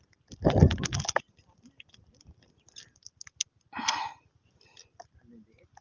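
A hand working a wet fishing net in shallow water: brief wet splashes and rustles, louder about half a second in and again about three and a half seconds in, with scattered small clicks.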